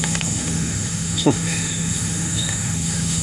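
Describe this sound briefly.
Insects chirring steadily in a high continuous drone over a steady low hum.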